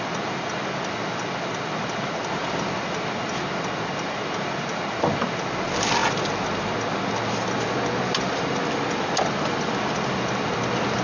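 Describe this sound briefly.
Turn-signal indicator of a Toyota Vellfire ticking steadily and faintly in the quiet cabin of the stopped car, as it waits to turn right.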